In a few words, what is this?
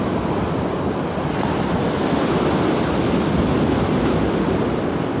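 ocean waves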